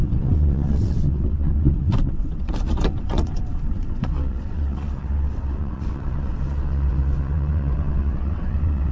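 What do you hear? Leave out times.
GMC Denali plow truck running, a steady low rumble of engine and drivetrain.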